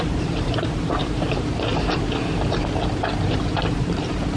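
A person chewing a mouthful of sushi with the mouth closed: soft mouth clicks and smacks scattered throughout.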